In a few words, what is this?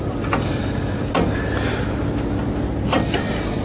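camping stove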